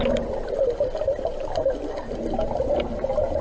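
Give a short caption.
Underwater ambience picked up by a submerged camera.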